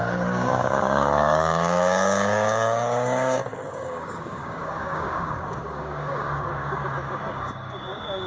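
Supercharged Volkswagen Corrado accelerating past, its engine note rising steadily for nearly four seconds. The note then cuts off suddenly and gives way to a lower, rougher sound as the car carries on away.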